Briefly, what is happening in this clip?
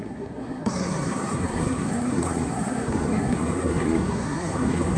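Milling machine running with an end mill cutting a slot into a large round metal bar, a steady machining noise with a thin high whine over a low hum.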